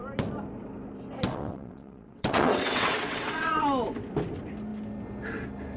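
Two sharp knocks on a car's glass sunroof, then a sudden loud crash that fades over a second or so, with a man shouting and laughing.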